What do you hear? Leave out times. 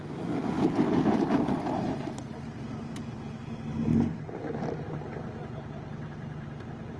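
Jeep Wrangler engine running at a low, steady pace as the Jeep descends an icy slope.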